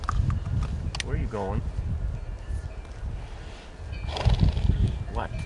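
A horse whinnies once about one and a half seconds in: a short call that falls in pitch with a quavering wobble. A shorter wavering call comes near the end, over a low rumble on the microphone.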